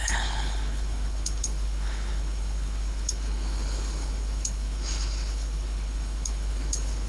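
Computer mouse clicking: about eight single sharp clicks, spaced irregularly a second or more apart, some in quick pairs, over a faint steady low hum. A brief soft noise sounds at the very start.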